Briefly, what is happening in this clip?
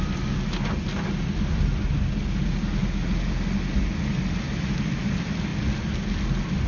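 Heavy rain beating on a car's roof and windscreen, heard inside the cabin as a steady low drumming rumble, mixed with the car's own running noise.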